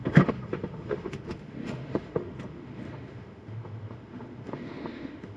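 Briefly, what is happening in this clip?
Handling noise from a camera being moved and fixed to a mount.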